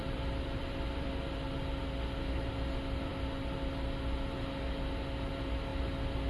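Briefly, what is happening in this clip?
Steady drone of a car ferry's engines and machinery: a low rumble with a constant hum, unchanging throughout.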